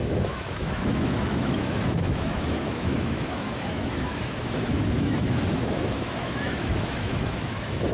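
Thunderstorm: steady heavy rain with thunder rumbling and swelling several times.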